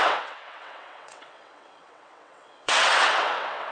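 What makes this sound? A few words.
revolver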